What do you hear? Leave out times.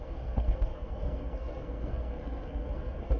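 Wind rush and road rumble of a road bike riding at speed, picked up by a camera mounted on the bike.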